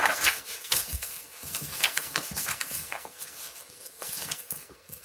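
Sheets of paper being handled and shuffled through on a table, with irregular rustles and light taps.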